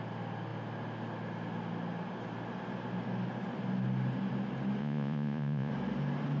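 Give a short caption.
Diesel multiple-unit train running along the platform close by, its underfloor diesel engines droning steadily and growing louder.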